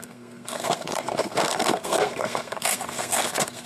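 Small cardboard Lego box being pushed open at its tab: after a quiet moment, about a second in, a run of irregular clicks, creaks and rustles of the card.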